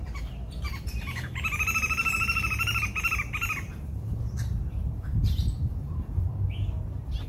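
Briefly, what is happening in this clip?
Birds calling in an aviary: many short chirps and tweets throughout.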